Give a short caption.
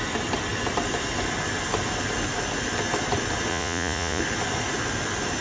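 Electric stand mixer running steadily at a low speed, kneading pizza dough as the flour works into the wet mixture.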